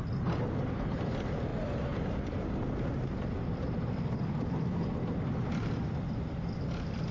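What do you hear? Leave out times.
Chance Rides Big Dipper family roller coaster train running its course: a steady, loud rumble of wheels on steel track, with a few clanks along the way.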